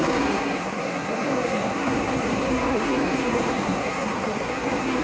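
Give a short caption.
A vehicle engine revving hard while its tires spin on ice, giving a wavering whine.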